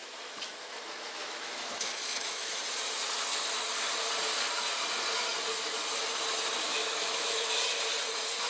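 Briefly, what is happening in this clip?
Horizontal metal-cutting band saw running and cutting metal stock, a steady whirring hiss with a steady hum.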